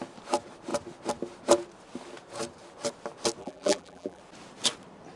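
Drawknife pulled in short strokes along a wooden log, scraping off bark and smoothing the wood, about ten strokes at roughly two a second.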